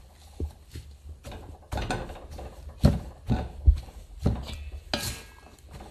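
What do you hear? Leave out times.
Wire potato masher pressing down into hot cooked red adzuki beans in a stainless steel bowl, with irregular knocks of the metal masher against the bowl and soft crushing of the beans. The beans are being coarsely crushed while still hot, for a red bean crumb coating.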